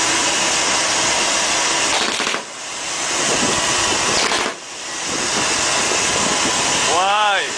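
Steady rush of wind and sea noise on a handheld microphone aboard a moving boat. It cuts out sharply twice and swells back each time. Near the end comes a brief warbling tone that rises and falls several times in quick succession.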